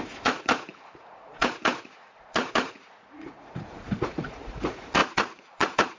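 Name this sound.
pistol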